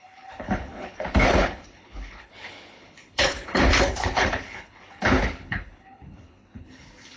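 Kitchen clatter: a metal baking tray and a wooden pastry board being handled at the counter, with a few loud knocks and some scraping between them.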